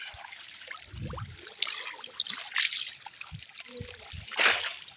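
Shallow muddy pond water splashing and trickling as hands grab at fish, with one louder splash about four and a half seconds in.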